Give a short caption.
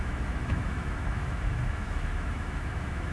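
Steady low background rumble with no clear events, a constant noise floor from the recording's surroundings.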